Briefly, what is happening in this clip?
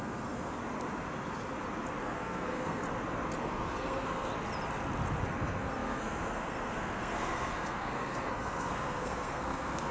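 Airbus A320neo's Pratt & Whitney PW1127G geared turbofans at idle thrust as the airliner taxis onto the runway: a steady jet hum with a faint engine tone.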